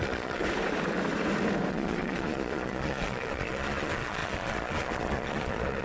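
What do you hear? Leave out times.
Mountain bike rolling down a grassy, leaf-covered dirt trail: steady tyre and drivetrain noise under wind buffeting the microphone.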